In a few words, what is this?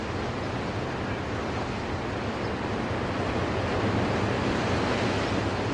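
ambient noise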